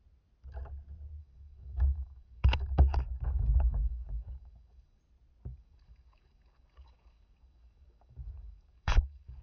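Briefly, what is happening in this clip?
Kayak hull knocking and thumping as the boat moves on the water.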